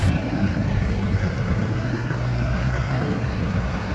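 An engine idling steadily with a low hum.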